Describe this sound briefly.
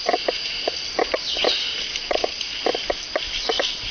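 A mountain bike clattering along a bumpy dirt trail, with frequent irregular sharp knocks and rattles, under a steady high insect drone.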